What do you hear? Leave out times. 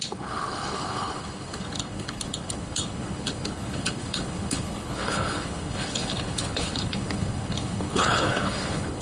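Small metal clicks and clinks of a nut-driver and spanner working on steel nuts and parts, tightening the nuts that hold a model locomotive's reversing stand together.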